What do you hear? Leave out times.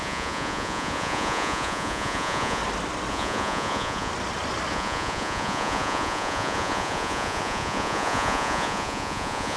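Tram running along the track: a steady rumble of wheels on rails.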